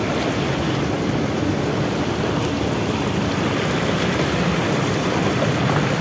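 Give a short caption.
Small fountain jets splashing steadily into stone-walled pools, with wind buffeting the microphone.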